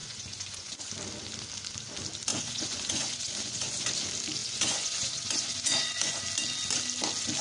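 Chopped green chillies, onion and garlic sizzling in hot oil in a kadai, stirred with a perforated steel spatula that scrapes and taps against the pan now and then.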